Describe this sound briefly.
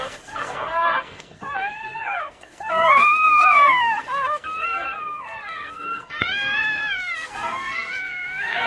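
Young red fox cubs whimpering and squealing: a string of short, high cries that rise and fall in pitch.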